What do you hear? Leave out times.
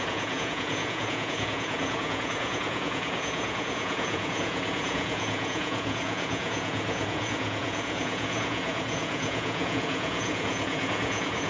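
A small stationary engine running steadily, mixed with the sizzle of tofu frying in a large wok of hot oil over a wood-fired brick stove.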